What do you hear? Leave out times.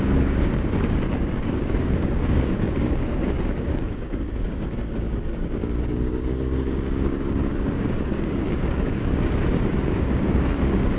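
BMW R1250 GS boxer-twin engine riding along.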